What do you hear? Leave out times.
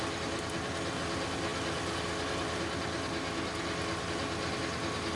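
John Deere 1025R subcompact tractor's three-cylinder diesel running steadily at working speed while driving a rear rotary cutter (brush hog) through brush and weeds.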